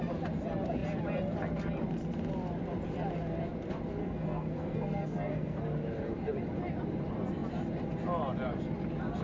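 Cabin noise inside a Boeing 737 taxiing after landing: a steady rumble of the jet engines and airflow, with a low hum that stops about six seconds in, under passengers' chatter.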